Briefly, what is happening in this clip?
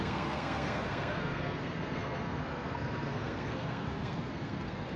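Steady city traffic noise from cars passing on a busy road, with people's voices mixed in.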